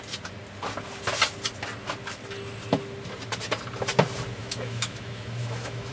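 Tools and clutter knocking and clattering as they are moved about in a search for a spanner: a string of short, sharp knocks at irregular intervals. A steady low hum runs underneath.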